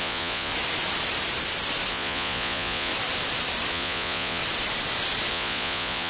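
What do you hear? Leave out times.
Cordless angle grinder cutting thin sheet steel.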